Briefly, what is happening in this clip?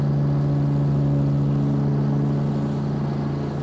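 Honda engine of a zero-turn ride-on mower running at full throttle with the cutting deck engaged while mowing grass. It is a steady drone that swells and fades in loudness a few times.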